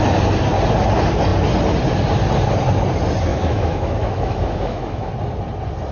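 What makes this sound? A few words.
train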